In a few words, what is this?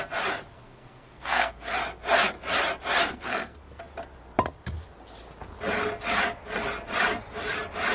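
handsaw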